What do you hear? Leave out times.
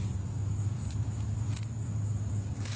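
A steady low rumble runs throughout.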